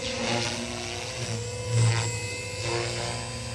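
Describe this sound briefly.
JR Forza 450 radio-controlled helicopter in flight, its rotor and motor giving a steady high whine, with the sound swelling and fading unevenly.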